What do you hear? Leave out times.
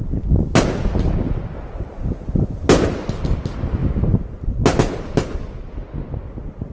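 A fireworks battery (cake) firing aerial shots one after another.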